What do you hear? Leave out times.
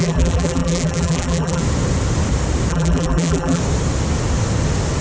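Steady rushing noise of wind buffeting the camera microphone over the river, mixed with moving water from the weir.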